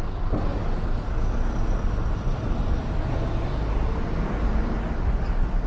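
Steady urban background noise, a low rumble with a hiss, with no single sound standing out. A faint high tone runs for about a second and a half, starting about a second in.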